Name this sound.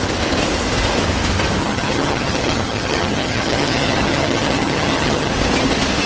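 freight train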